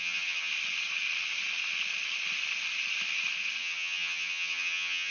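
Steady stream of water pouring down a small pocket sluice and splashing into a plastic tub, with a constant rushing sound.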